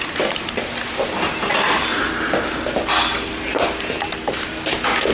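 Scattered light knocks and clinks of small toy kitchenware being handled, coming irregularly, with a couple of brief rustles.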